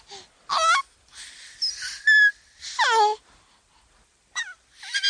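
A baby vocalizing: short high-pitched squeals and breathy gasps, separated by brief pauses, with one longer squeal that falls in pitch about halfway through.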